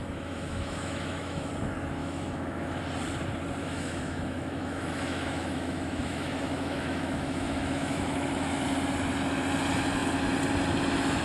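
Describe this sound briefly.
John Deere tractor's diesel engine running under load as it pulls a reversible plough, slowly growing louder as it nears.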